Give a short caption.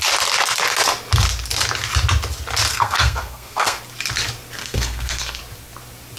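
Plastic packaging of sliced pork parizer being picked at and pulled open by hand: irregular crinkling clicks and rustles.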